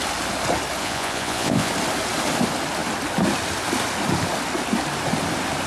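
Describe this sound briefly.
Horse hooves splashing and knocking through a shallow, stony creek.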